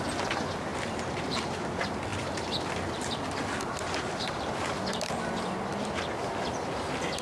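Outdoor ambience of a watching crowd: a steady background hiss scattered with small clicks and short high chirps, with a sharper click about four and a half seconds in.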